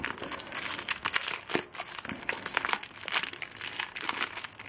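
Foil wrapper of a Match Attax trading-card pack crinkling and crackling as it is handled and torn open by hand.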